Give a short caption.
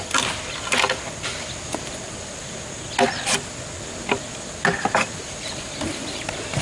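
Sharp knocks of a tool striking bamboo or wood.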